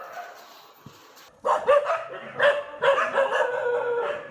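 Dogs barking repeatedly. The barking starts suddenly about one and a half seconds in after a quieter stretch, with one drawn-out whining call in the middle of it.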